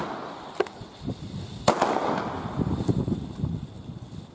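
Firecrackers (Böller) going off: a smaller bang about a second in and a loud bang about two seconds in, each followed by a short echo.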